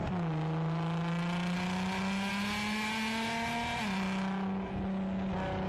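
Loud sports car engine accelerating, its pitch climbing steadily, then dropping sharply at a gear change about four seconds in and holding steady after it.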